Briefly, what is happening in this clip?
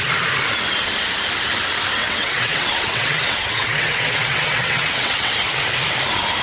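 Corded angle grinder with a red abrasive wheel running steadily against a rusty metal handwheel, stripping off rust: a continuous hissing grind.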